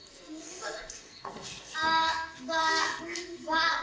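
A child's voice reading English words aloud one at a time, a short word about two seconds in, another about three seconds in and a third near the end, with pauses between.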